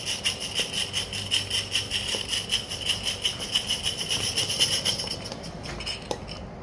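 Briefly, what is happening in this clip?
Accucraft C16 live-steam model locomotive running under steam.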